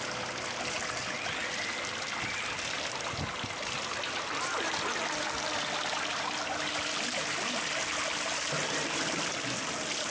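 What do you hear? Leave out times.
Water spilling steadily over the edge of an ornamental pool in a thin cascade into a stone gutter, a continuous trickling rush.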